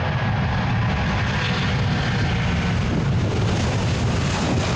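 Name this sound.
jet airliner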